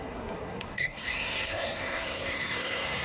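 Eachine E38 quadcopter's brushed coreless motors spinning up about one and a half seconds in: a whine that climbs quickly in pitch, then holds steady as the drone lifts off and hovers. A couple of short clicks come just before the spin-up.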